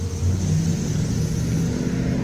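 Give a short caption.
Steady low background rumble.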